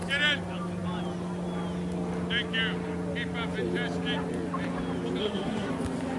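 Distant short shouts and calls from players and spectators across a soccer field, over a steady low mechanical hum.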